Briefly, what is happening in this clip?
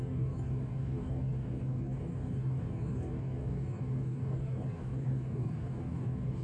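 Cabin drone of an ATR 72-500's turboprop engines and propellers while taxiing: a steady low hum with one strong tone and its overtones, unchanging throughout.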